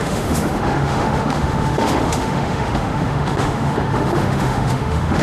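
Steady low hum of city traffic, with irregular knocks of footsteps on a brick path.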